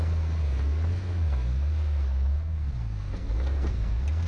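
Turbocharged TB42 straight-six of a GQ Nissan Patrol comp truck running hard, heard from inside the cab. The engine note eases off briefly about three seconds in and then comes back up, with a few sharp knocks over it.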